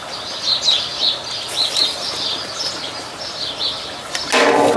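Small bird chirping repeatedly, short high chirps a few times a second, over steady outdoor background noise. About four and a half seconds in there is a sudden brief loud noise.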